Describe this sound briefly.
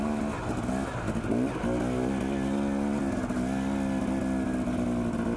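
Dirt bike engine pulling up a trail climb, its revs rising and falling constantly as the throttle is worked.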